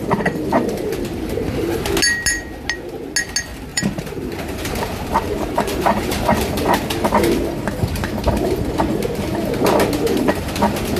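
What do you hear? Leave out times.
Pigeons cooing steadily, over frequent light taps and scrapes of a steel pestle grinding tablets to powder in a steel mortar.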